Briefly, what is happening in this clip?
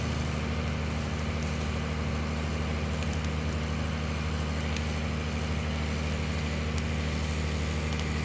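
Long open wood fire burning and crackling.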